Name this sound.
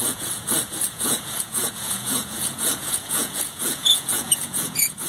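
pruning saw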